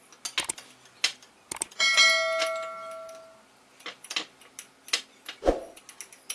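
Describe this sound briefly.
A spoon scraping and clinking against glass bowls as halwa is spooned from one bowl into another.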